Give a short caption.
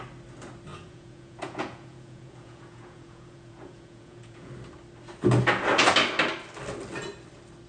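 Things being handled on a workbench: scattered light clicks and knocks.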